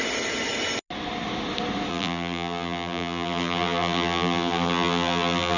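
The tail of a container freight train rumbling past, cut off abruptly about half a second in. Then a GBRf Class 92 electric locomotive hauling sleeper coaches moves slowly past with a steady rumble and a held mid-pitched hum from the locomotive, with a few faint clicks.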